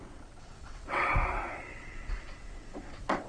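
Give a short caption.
A series of sharp knocks and clicks.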